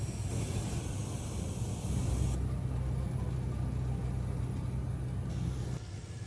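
Engine and propeller of a single-engine commuter plane at takeoff power during the takeoff roll, heard from inside the cabin: a loud, steady drone with a strong low hum. The sound changes abruptly twice, about 2.5 seconds in and near the end.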